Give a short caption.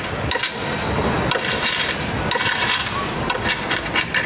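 Light-show soundtrack over outdoor loudspeakers.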